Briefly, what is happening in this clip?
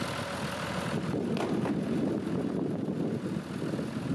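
Engine of a boatyard travel lift running steadily while the lift holds a yacht in its slings.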